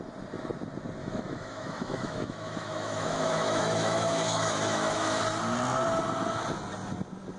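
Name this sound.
vehicle engine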